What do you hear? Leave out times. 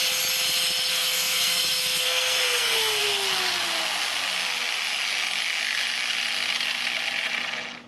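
Handheld 4-inch angle grinder grinding the cutting edge of a steel lawn mower blade: a steady high motor whine with a harsh grinding rasp as the disc works along the edge.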